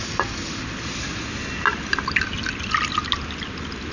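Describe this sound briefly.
Water swishing and splashing in a stainless-steel bowl as mung beans are washed and rubbed by hand. It comes in several bursts.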